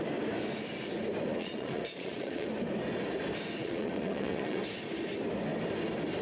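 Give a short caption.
A string of empty ethanol tank cars rolling past, their wheels making a steady loud rumble on the rails.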